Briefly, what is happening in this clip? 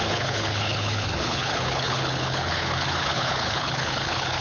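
Light helicopter flying low overhead.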